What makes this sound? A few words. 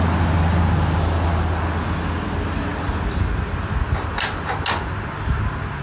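metal clicking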